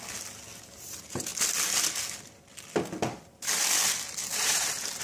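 Shoebox tissue paper crinkling and rustling in two long bursts as it is pulled back from the shoes, with two light knocks from the cardboard box, about one and a half seconds in and again about three seconds in.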